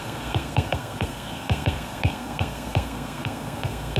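Stylus tip tapping and clicking on a tablet's glass screen during handwriting: a string of sharp, light clicks at an uneven pace of about three a second.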